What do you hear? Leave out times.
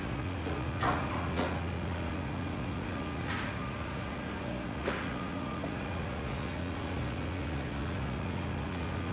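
Wooden chess pieces set down on a wooden board and a chess clock being pressed during a blitz game: about ten short, sharp knocks and taps at irregular intervals.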